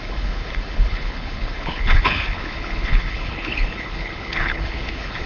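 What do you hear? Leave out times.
Water sloshing faintly against the hull of a small fishing boat.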